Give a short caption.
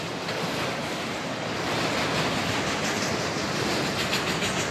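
Freight train of autorack cars rolling past at close range.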